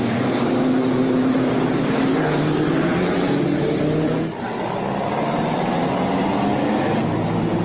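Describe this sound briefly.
Engines of several pre-war racing cars accelerating past, their pitch rising repeatedly as they pull away.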